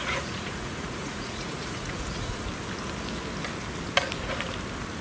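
Eggs frying in a pan, a steady sizzle, with a sharp metal clink about four seconds in as the food is served from the pan.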